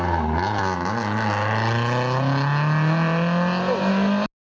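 Rally car's engine accelerating hard away from a hairpin, with a brief dip in revs near the start and then one long, steady climb in pitch as it pulls up the road. The sound cuts off abruptly about half a second before the end.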